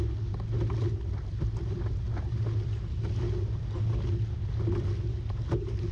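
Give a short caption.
Wind buffeting the microphone and water rushing and splashing against the hull of a Hobie Cat Bravo under sail, over a steady low hum.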